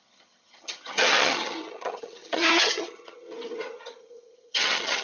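An oven door opening and a metal baking sheet being slid onto the wire oven rack: metal scraping and clanking in three bursts, with a brief metallic ring after the second.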